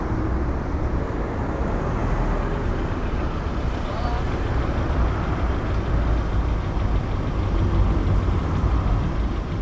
Dvorakova ulica, Maribor, Slovenia - corners for one minute
one minute for this corner - dvorakova ulica, yard